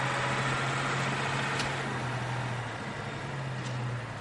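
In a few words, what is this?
traffic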